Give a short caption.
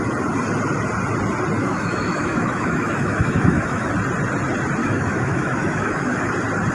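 Steady outdoor background noise, an even hiss and rumble with no distinct event, typical of open-air city ambience on a phone microphone.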